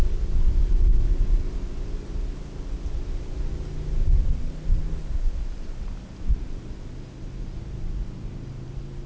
Persistant wind, different birds, one of them singing in exact intervals. The sound of a motorbike not far away, slowly getting on the way and disappearing in the distance.
Pesnica, Slovenia